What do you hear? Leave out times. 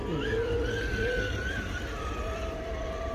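Electric motors and gear trains of RC rock crawlers whining, several tones drifting up and down in pitch as the throttle changes.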